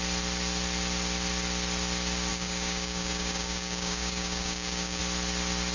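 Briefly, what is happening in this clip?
Steady electrical mains hum with a ladder of buzzing overtones over a constant bed of hiss, unchanging throughout.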